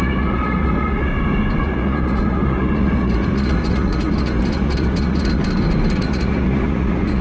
Lanxess Arena, Deutz, Köln - flags and trains
platform above track bed, flags clinking in the wind, trains passing
(tech: Olympus LS5 + Primo EM172 binaural)
Cologne, Germany, May 2012